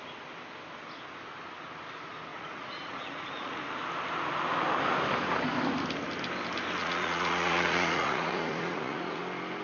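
Motorcycle riding slowly past close by, its engine growing louder to a peak about halfway through and again near the end.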